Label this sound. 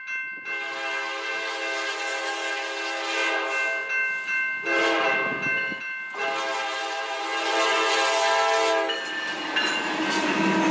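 freight train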